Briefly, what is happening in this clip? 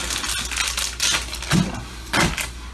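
Crinkly plastic packaging rustling and crackling as it is handled.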